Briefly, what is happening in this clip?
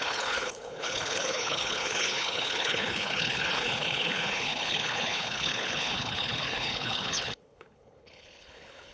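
Heng Long 1/16 RC Panzer III tank driving, its electric gearboxes and plastic track links clattering over the sprockets and road wheels.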